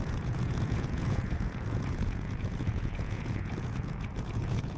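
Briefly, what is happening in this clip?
Wind rushing over the microphone of a GoPro on a cyclocross bike being ridden, a steady low rumble with scattered clicks and knocks from the bike over rough ground.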